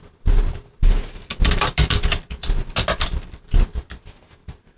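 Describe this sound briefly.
Computer keyboard typing in two quick bursts of keystrokes.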